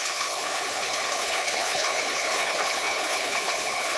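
Chopped tomatoes sizzling in hot ghee with fried onions in a clay pot over a wood fire, a steady frying hiss as they are stirred in.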